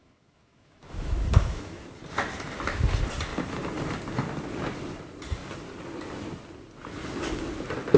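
Close rustling of a cat's fur under a stroking hand, with light clicks and a few soft knocks of handling, starting about a second in.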